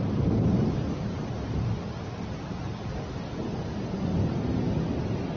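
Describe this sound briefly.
Heavy rain and floodwater: a steady hiss through a series of short clips.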